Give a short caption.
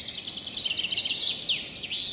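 Woodland dawn chorus: several songbirds singing at once.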